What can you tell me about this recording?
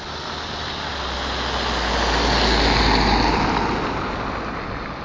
Sound effects > Vehicles
tampere car1
automobile, car